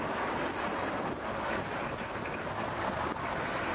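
Class 37 diesel locomotive with its English Electric V12 engine running steadily as it moves slowly along the platform, a continuous even engine-and-wheel noise.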